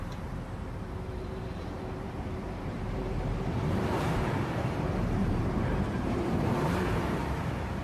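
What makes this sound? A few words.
car engine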